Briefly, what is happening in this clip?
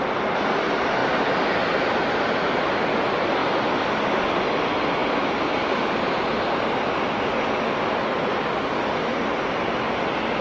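Steady rushing roar of distant airliner jet engines at an airport, from aircraft taxiing on the apron.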